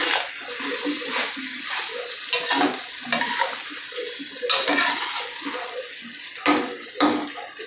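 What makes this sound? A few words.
stir-frying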